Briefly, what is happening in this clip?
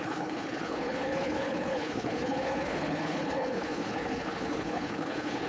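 Motorcycle engines running at low speed and idling, with a few short revs as the bikes move off.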